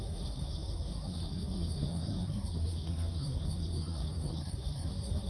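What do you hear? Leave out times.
Outdoor countryside ambience.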